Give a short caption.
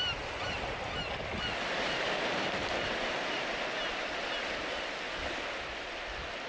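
Surf breaking and washing up the beach in a steady rush of waves.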